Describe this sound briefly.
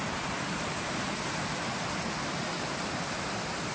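Water rushing and splashing down stepped rock ledges of a small waterfall on a stream: a loud, steady roar of water.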